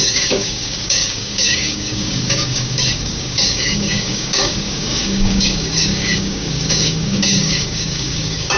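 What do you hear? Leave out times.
Metal spatula scraping and knocking against a stainless steel wok as rice is stir-fried, with irregular sharp clinks over a steady sizzle.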